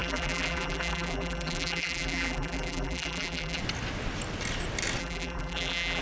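Small steel bolts, nuts and washers clicking and clinking against each other and the wooden tabletop as they are handled, with a sharp click about two seconds in and a quick run of clicks a little after three seconds.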